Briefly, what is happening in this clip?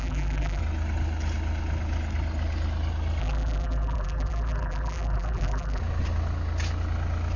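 Massey Ferguson 9000 50 hp diesel tractor engine running steadily under load, pulling hoes through soil.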